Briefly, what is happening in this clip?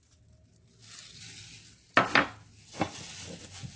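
Ground black pepper shaken from a plastic container over food.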